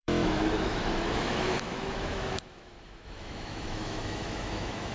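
Alexander Dennis Enviro400H MMC hybrid double-decker bus standing with its cooling fan running: a steady loud drone with a hum through it. About two and a half seconds in it cuts off abruptly, and quieter street traffic noise follows and slowly builds.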